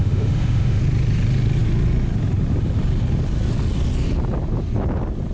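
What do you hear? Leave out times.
Wind buffeting the microphone on a moving motorcycle, over the low drone of the bike's engine.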